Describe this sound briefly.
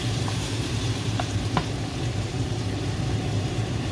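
Sliced onions and tomatoes sizzling in hot oil in a frying pan, with a wooden spatula stirring and scraping the pan now and then. A steady low hum runs underneath.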